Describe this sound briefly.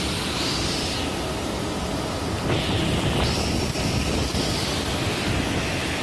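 Steady roar of cement plant machinery.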